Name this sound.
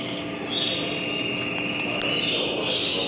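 bird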